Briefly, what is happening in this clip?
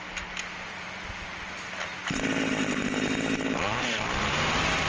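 Topsun Pro two-stroke brush cutter being started: a few short handling and starter-pull noises.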